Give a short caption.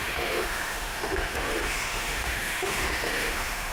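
Chicken pieces sizzling in a hot wok as they are stirred and tossed with a wooden and a silicone spatula, with frequent short scrapes and knocks of the spatulas against the pan.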